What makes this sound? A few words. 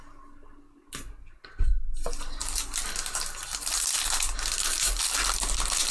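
card pack wrapper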